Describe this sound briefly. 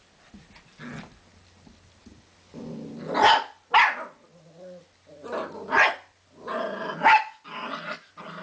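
Pumi puppies barking in play.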